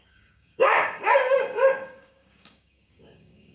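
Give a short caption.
A dog barking in short runs.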